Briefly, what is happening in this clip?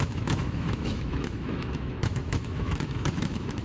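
Fireworks display: a dense, continuous barrage of aerial shell bursts going off in rapid succession.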